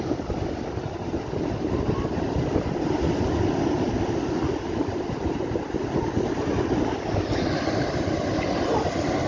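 Rough storm surf breaking and washing up a sandy beach in a steady rush, with gusty wind buffeting the microphone in a low rumble.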